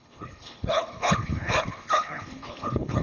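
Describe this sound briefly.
Border collie cow dog barking in quick runs of short barks.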